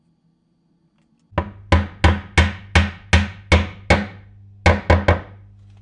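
Hammer knocking a wooden stool leg down into its mortise in the rail, seating the glued joint. About eight sharp, even knocks come first, then after a short pause three quicker ones.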